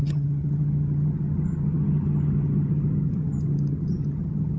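Low engine hum of a passing motor vehicle, swelling in the middle and easing off near the end, with a few faint high chirps.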